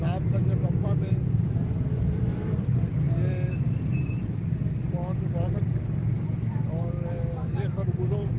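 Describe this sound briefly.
Motorcycle engine running steadily at low speed through busy street traffic, with people's voices around it and a couple of short horn toots.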